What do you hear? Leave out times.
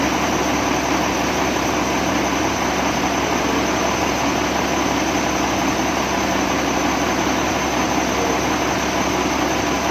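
Doosan wheel loader's diesel engine idling steadily, with no change in engine speed.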